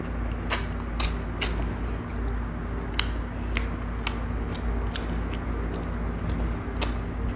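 Close-miked eating sounds of a person chewing and sucking meat off a tilapia head by hand: a dozen or so short, sharp wet mouth clicks and smacks scattered irregularly over a faint low hum.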